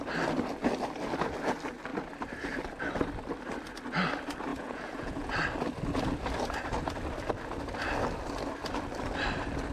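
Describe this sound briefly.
Mountain bike riding down a rocky trail: a steady rumbling rush from tyres rolling over loose stones, broken by frequent sharp knocks and rattles as the bike hits rocks.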